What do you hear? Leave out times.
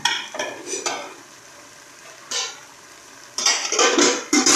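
Aluminium cooking pots, a pot lid and a metal spoon clattering.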